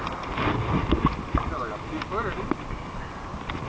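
Scattered sharp knocks and scuffs on rock, irregular and about half a dozen in all, over a steady hiss of surf and wind; a faint voice comes in briefly past the middle.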